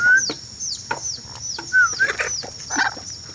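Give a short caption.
Chickens clucking, with scattered short, sharp calls.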